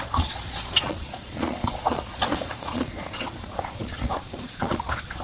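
Crickets trilling steadily in a high, pulsing chorus, with soft clicks and smacks of someone eating by hand and chewing close by.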